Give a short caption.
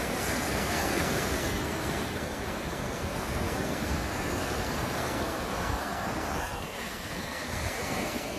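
Sea surf breaking and washing over a pebble beach, a steady rushing wash, with wind buffeting the microphone.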